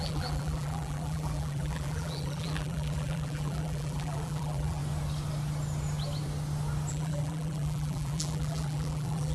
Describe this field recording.
Река с легкой коркой льда, туман, звуки птиц и шорох камышей и капающий прямо из воздуха конденсат. На заднем плане разбирают завод.